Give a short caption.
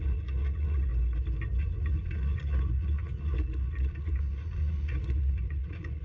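Onboard sound of a small electric race car driving, picked up by a camera mounted on the car: a steady low rumble of road and wind noise.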